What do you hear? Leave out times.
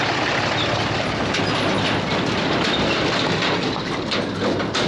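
Red Ram 2500 pickup truck pulling a loaded flatbed trailer, driving slowly up a gravel drive and past. Its engine hum grows louder as it approaches.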